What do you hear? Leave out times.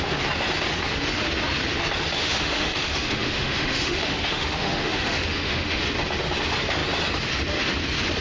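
Freight train of boxcars rolling past at close range: a steady rumble and clatter of steel wheels on the rails.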